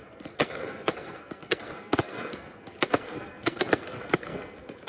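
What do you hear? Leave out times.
Castillo aerial fireworks display by Pirotecnia Turis.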